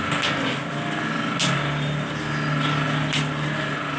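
Three short sharp clicks, spaced about a second apart, over a low steady hum.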